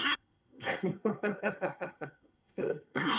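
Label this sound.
laughter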